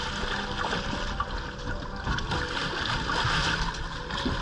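Water splashing and sloshing against a small boat's hull as a hooked sailfish, held by the bill, thrashes at the boat's side.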